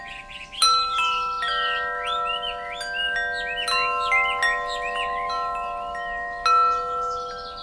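Wind chimes struck irregularly, about a dozen times, their clear tones overlapping and ringing on, with the loudest strikes about a second in and near the end. Small birds chirp steadily behind them.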